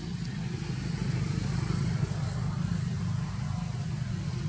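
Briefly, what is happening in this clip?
A steady low motor drone.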